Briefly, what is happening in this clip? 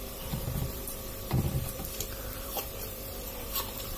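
Close-up mouth sounds of someone eating crisp fried pakoras (gram-flour fritters): repeated crunchy bites and chewing, with sharp crackles scattered all through.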